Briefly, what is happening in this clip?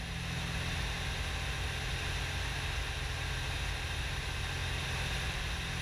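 Yamaha MT-09 Tracer's three-cylinder engine running steadily at road speed, with a heavy low rumble of wind on the camera microphone.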